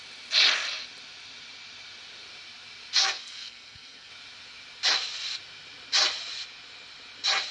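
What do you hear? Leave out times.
Sound decoder of a Trix model of the 050 TA 23 steam tank locomotive, playing through its small loudspeaker.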